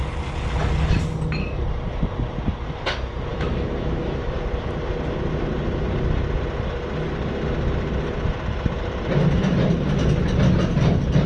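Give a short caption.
Vehicle backup alarm beeping steadily over a diesel engine running.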